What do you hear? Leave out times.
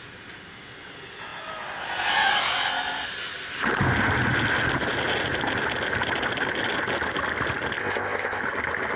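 Launch wave from a side-launched ship.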